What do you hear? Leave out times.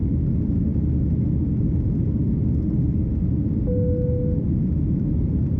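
Steady, loud rumble of a jet airliner's cabin in cruise flight.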